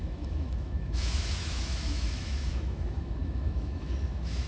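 A Hankyu 7000 series train's pneumatic system letting out a hiss of compressed air. It lasts about a second and a half, starting about a second in, and shorter hisses follow near the end, over a steady low rumble.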